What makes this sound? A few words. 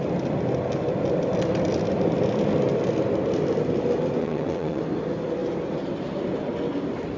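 ship machinery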